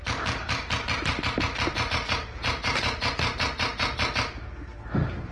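Airsoft gun firing a rapid string of sharp shots, about six or seven a second, stopping abruptly about four and a half seconds in.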